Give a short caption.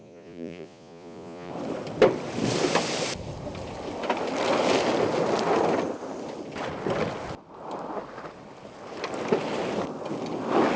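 Dual-motor electric Ford F-150 Lightning Switchgear on 37-inch tires driven hard on dirt: tires churning and throwing dirt in gusts, with wind on the microphone and no engine note.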